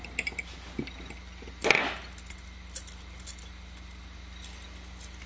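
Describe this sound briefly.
Small metal clicks and clinks of a steel wire-twisting instrument and ligature wire working against the metal Erich arch bars on a dental model.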